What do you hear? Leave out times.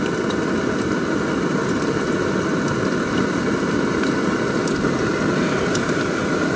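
Portable gas canister stove burner running steadily under a cooking pot.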